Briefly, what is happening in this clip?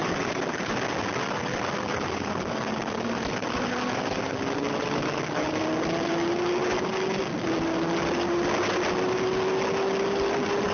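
Sport motorcycle engine heard from on board at track speed, with heavy wind rush over the microphone.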